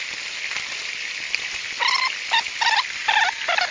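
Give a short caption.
Shallow creek water running steadily over rocks.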